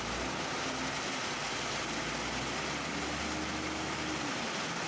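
Komatsu WA500-6 wheel loader's diesel engine working under load as the loader drives its bucket into a gravel pile. The engine note climbs about three seconds in, holds, and drops away near the end.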